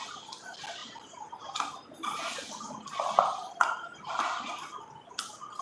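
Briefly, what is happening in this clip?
Hands mixing and kneading dough in a stainless steel bowl: faint, irregular squishing and rustling, with a few light clicks against the bowl.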